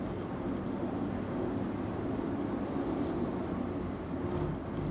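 Steady engine and road noise of a car being driven in traffic, with a continuous low rumble.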